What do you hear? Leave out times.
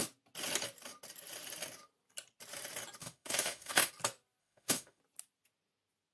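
Industrial lockstitch sewing machine stitching bias binding in short starts and stops.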